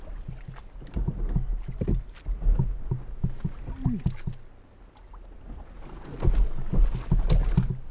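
A loaded kayak being dragged over rocks in shallow river water: irregular knocks and scrapes of the hull against rock, heaviest about half a second in and again near the end, over a steady low rumble on the microphone.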